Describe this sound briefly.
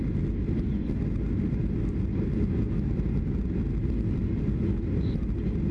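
Steady low rumble of Boeing 757-200 cabin noise, engines and airflow heard from a window seat, as the airliner descends toward landing.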